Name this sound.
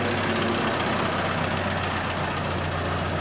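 tractor engine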